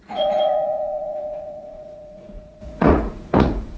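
A doorbell chime rings once and fades out over about two and a half seconds. Near the end come two sharp clunks about half a second apart, the loudest sounds here.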